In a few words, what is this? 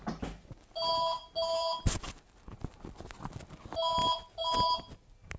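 telephone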